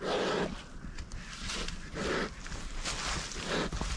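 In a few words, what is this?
footsteps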